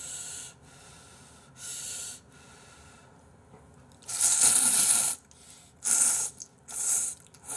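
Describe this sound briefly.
Three short puffs of breath blowing on a chopstick-held clump of hot ramen noodles.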